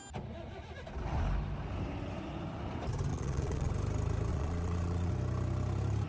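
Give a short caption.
Heavy vehicle engine running steadily.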